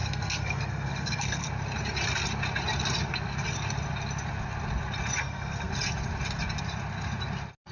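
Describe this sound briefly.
John Deere 5050 tractor's three-cylinder diesel engine running steadily as it pulls a rotavator through the soil, with scattered clicks and knocks from the working machinery.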